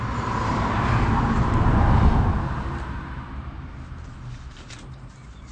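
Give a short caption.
A car driving past.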